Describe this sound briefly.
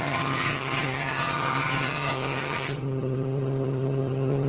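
Table saw cutting a long wooden board, a loud dense sawing noise over the motor's steady hum.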